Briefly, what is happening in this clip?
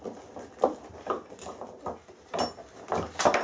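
Steel hand files clinking and scraping against one another and the workbench as they are picked up and laid down: a run of metallic clatters.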